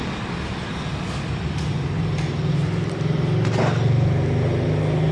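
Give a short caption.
Domestic cat purring.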